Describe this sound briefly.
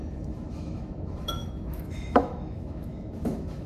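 Tableware clinking at a meal: metal chopsticks and ceramic bowls.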